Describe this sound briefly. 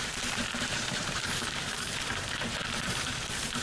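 Trike tyres rolling along a woodland trail: a steady crackling patter of small ticks and grit under the wheels.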